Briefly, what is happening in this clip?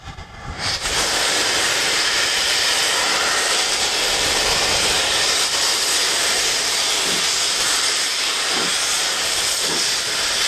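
Steam locomotive moving off.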